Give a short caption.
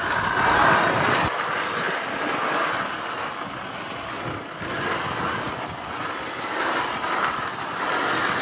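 Electric motor and drivetrain of a Traxxas TRX-4 RC crawler whirring as it crawls over rock, swelling and easing with the throttle.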